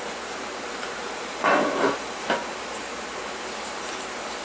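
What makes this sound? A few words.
metal bakeware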